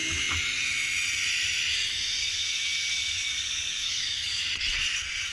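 Steady rushing hiss of wind across an action camera's microphone during a fast zip-line ride, with two faint knocks, fading out near the end.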